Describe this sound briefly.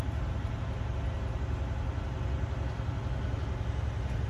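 Steady low rumble of a semi-truck's engine and tyres at highway speed, heard from inside the cab.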